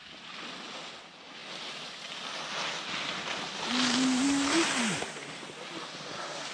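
Skis sliding and scraping over groomed piste snow with wind on the microphone, a steady hiss that grows louder about four seconds in. A brief tone steps up in pitch and then drops away just before five seconds.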